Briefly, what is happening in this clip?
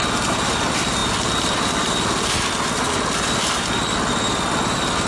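Threshing machine running while dry chickpea plants are fed into it: a loud, steady mechanical din with repeated knocks and crackles as the plants are beaten.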